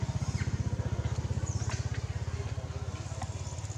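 A small engine running steadily at idle, a fast low even pulsing, with a few brief high chirps over it.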